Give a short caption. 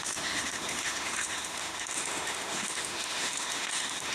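A ridden horse's hoofbeats on a sand arena.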